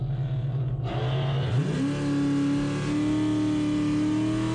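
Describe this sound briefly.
Car engine and exhaust heard from inside the cabin: a steady low drone while cruising at highway speed.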